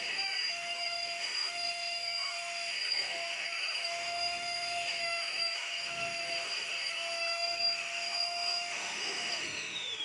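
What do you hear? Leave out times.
Stick vacuum cleaner running steadily over a carpet: a high motor whine over airflow hiss.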